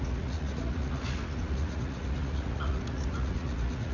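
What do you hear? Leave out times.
A pencil scratching on paper in short strokes, filling in small dark shapes. Faint, over a steady low hum.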